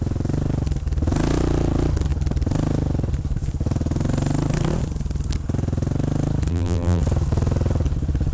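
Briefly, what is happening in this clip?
Dirt bike engine revving up and down over and over as the bike is ridden along a rough trail, with knocks and clatter from the bike jolting over bumps.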